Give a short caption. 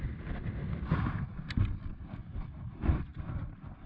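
Wind buffeting a body-worn camera microphone.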